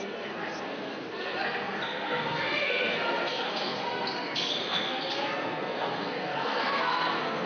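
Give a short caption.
Basketball being dribbled on a hardwood gym floor, with shouting and chatter from players and spectators echoing in a large gymnasium.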